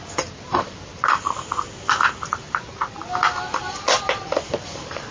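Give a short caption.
Hands handling and opening a small plastic surprise ball.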